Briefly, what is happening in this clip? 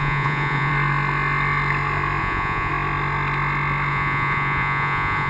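An RC boat's 380-size brushed electric motors running with a steady whine.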